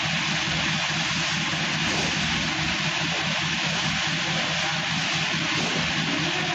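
Massey Ferguson tractor engine running steadily while the tractor stands still, a constant low engine note under a loud, even hiss.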